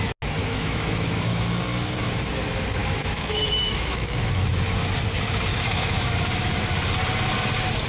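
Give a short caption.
Road traffic noise: a steady low rumble of passing vehicles.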